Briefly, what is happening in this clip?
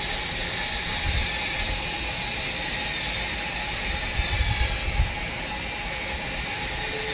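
A steady, high-pitched buzzing, rattling drone.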